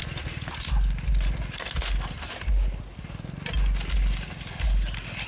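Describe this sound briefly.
Dry twigs and sticks snapping, crackling and rustling as they are broken and stacked by hand, with many sharp irregular clicks.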